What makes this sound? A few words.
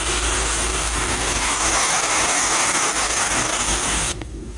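hiss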